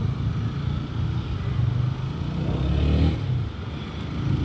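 Honda CBR150R's single-cylinder engine running under way, with road noise. The engine pitch rises for about a second about two and a half seconds in, then drops.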